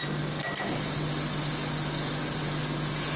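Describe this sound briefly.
Steady machine hum of the rolled ice cream cold plate's refrigeration unit.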